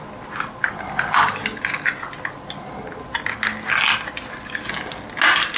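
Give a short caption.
Scattered plastic clicks and knocks as a toy RC car's chassis is handled and its plastic body shell pried away from it.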